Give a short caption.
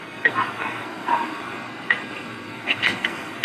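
Sharp metal clicks and clinks of an aluminium pressure cooker being closed: the lid handle locked and the pressure weight set onto the vent, about ten knocks in all.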